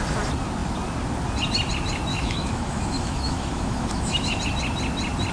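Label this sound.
bird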